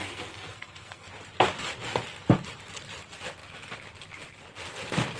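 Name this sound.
plastic bag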